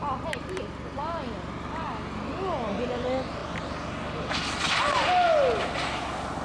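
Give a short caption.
Onlookers' voices calling out several times over a steady low hum.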